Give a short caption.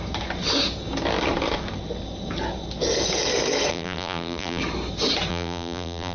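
A person slurping instant ramen noodles and broth from a bowl held to the mouth, with four long loud slurps.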